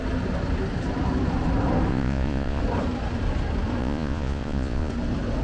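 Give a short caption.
Outdoor ambience on a busy pedestrian promenade: passers-by talking now and then over a steady low rumble.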